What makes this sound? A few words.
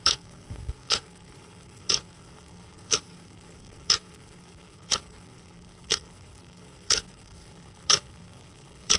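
clock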